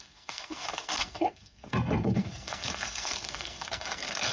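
Packaging of a diamond painting kit crinkling and rustling as it is handled and unwrapped, in irregular bursts, loudest about two seconds in.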